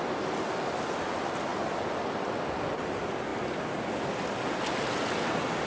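A steady, even rushing noise with no tone or rhythm.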